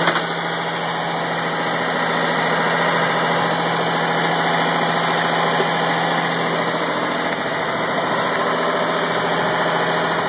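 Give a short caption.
Sailboat's auxiliary engine running steadily under way, heard loud from inside the cabin, a constant hum with a strong low pitch.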